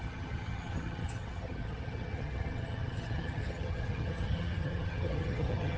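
Steady low rumble of a sleeper train carriage running, heard from inside its small toilet compartment, with a few faint knocks.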